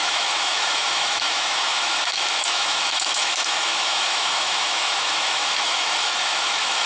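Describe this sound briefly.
French toast frying in a pan, sizzling with a steady hiss and sharp pops of spitting fat.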